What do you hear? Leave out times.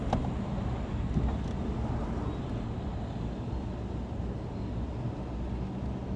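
Car engine and road noise while driving: a steady low rumble.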